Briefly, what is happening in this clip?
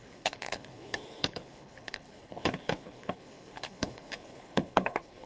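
Small pliers clicking and scraping on a banana plug as it is screwed into a tapped plastic Loc-Line nozzle: scattered irregular sharp clicks, over a steady hiss.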